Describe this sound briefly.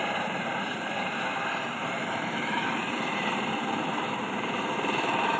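Light helicopter's engine and rotor running loud and steady as it comes down onto the helipad and sits with the rotor still turning.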